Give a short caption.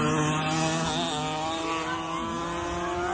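600cc go-kart engine revving hard as the kart laps the track, its pitch rising and falling with the throttle.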